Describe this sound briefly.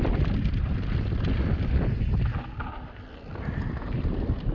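Wind buffeting the camera microphone as a mountain bike descends a dirt trail at speed, with the bike rattling and knocking over the rough ground.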